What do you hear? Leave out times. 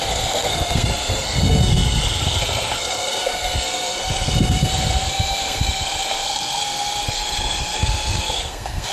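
Radio-controlled scale bulldozer's electric drive motors whining steadily as it tracks across the dirt pile, with irregular low rumbles underneath.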